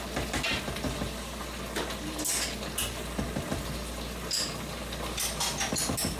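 A utensil scraping sauce out of a jar, with light clinks and taps against the jar and the cooker pot: a few single clicks, then a quick run of taps near the end.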